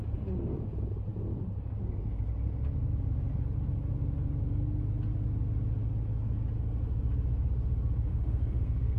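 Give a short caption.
Off-road truck engine heard from inside the cab, working under load through deep snow on a tow strap behind a Jeep.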